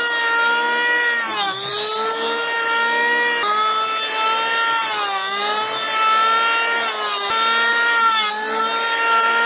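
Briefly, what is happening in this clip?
A 5-inch electric hand planer running and shaving a larch post: a high motor whine whose pitch sags and recovers again and again as the blades bite on each pass.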